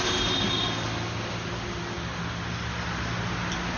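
Steady low mechanical hum over an even background noise.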